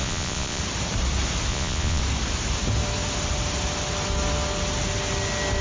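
Large waterfall rushing: a steady, loud hiss of falling water with a deeper rumble underneath that swells and eases.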